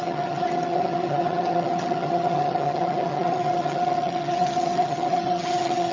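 Shop dust collector running, sucking sawdust off the CNC router's plywood spoilboard through a flexible hose with a brush nozzle. A loud, steady whine with two fixed pitches.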